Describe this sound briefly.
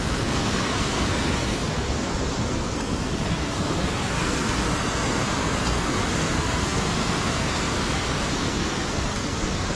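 Rogie Falls waterfall pouring over rocks: a steady, powerful rush of water.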